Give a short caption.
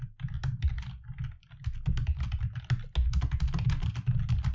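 Typing on a computer keyboard.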